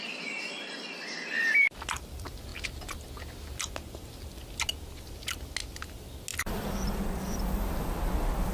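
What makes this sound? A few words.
bird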